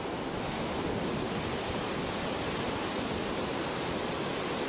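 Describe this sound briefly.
Steady rushing of whitewater rapids in the gorge below, with wind on the microphone.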